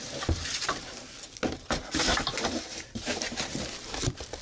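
Packaging being handled in a cardboard shipping carton: plastic bubble-wrap crinkling and cardboard boxes scraping and bumping, with a few sharp knocks.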